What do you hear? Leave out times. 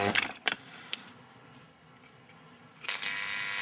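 High-voltage sparks from a Tesla coil buzzing and crackling across a pair of wire electrodes.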